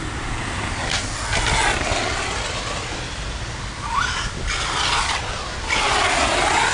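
Electric RC truck with an 1100 kV brushless motor driven in three short bursts of acceleration, its motor whine rising and its tyres scrabbling over hard dirt; a sharp knock comes about a second in.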